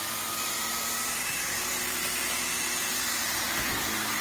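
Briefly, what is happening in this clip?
Miele C3 Complete canister vacuum running with its air-driven turbo brush head being pushed back and forth over carpet.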